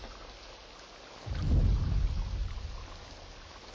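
A deep rumble swells about one and a half seconds in and fades away over the next two seconds, over a low hiss.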